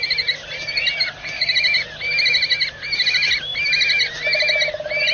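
Common kestrels calling at the nest during feeding: short trilled calls repeated about twice a second.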